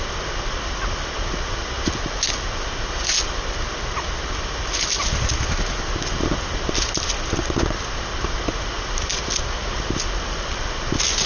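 Near quiet, broken by faint, sharp ticks and rustles every second or so: small birds hopping and pecking in dry leaf litter and snow.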